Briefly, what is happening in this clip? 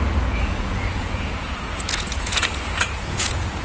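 Wind buffeting the microphone.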